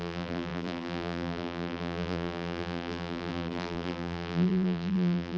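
Rushing whitewater around an inflatable raft, with wind on the microphone. About four and a half seconds in, a person's voice comes in over the water, held and wavering in pitch.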